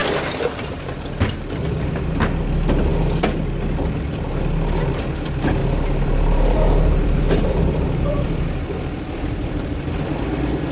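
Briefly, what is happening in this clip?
Autocar WX64 refuse truck with a Heil Rapid Rail side-loader body, heard from inside its hopper.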